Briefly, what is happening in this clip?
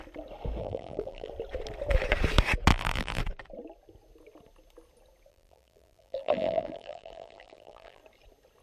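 Water sloshing and gurgling as picked up by a camera held underwater, muffled.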